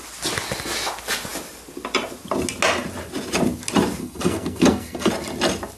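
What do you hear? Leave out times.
Hex key turning a bolt on a saw-blade sharpener's carriage: irregular metallic clicks, scrapes and rubbing as the bolt is tightened.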